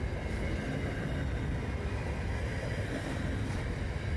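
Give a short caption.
Freight train wagons rolling past close by: a steady rumble of wheels on rail.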